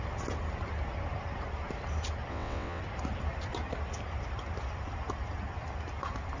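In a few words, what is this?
tennis ball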